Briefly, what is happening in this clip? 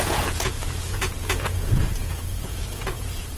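Rustling and scraping of a hardcover picture book being handled close to the microphone, its pages and cover shifting as it is held up and moved about.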